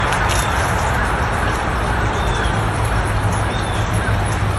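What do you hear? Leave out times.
Steady outdoor background noise with a low rumble, and a few faint, short, high chirps of a small bird now and then.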